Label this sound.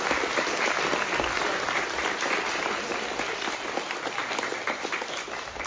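crowd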